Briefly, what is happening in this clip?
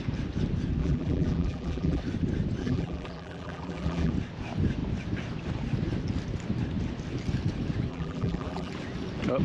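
Wind on the microphone and choppy water lapping, a steady rushing noise.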